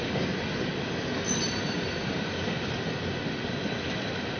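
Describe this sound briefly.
Empty coal cars of a freight train rolling past.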